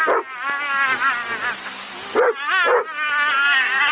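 A dog giving sharp yelps, each run on into a long high wavering whine, in two bouts: one at the start and one about two and a half seconds in.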